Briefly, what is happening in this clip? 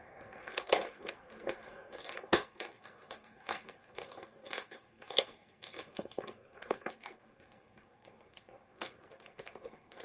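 Packaging being handled and crinkled.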